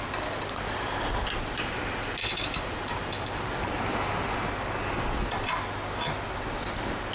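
Light, scattered clicks and taps of small screws and aluminum parts of a Royal 884 vacuum being handled. There is a quick cluster of several clicks about two seconds in.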